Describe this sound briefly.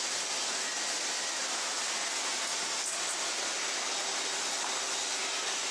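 CNC band saw running and cutting wooden chair-leg blanks: a steady, unbroken sawing noise with faint whining tones that come and go.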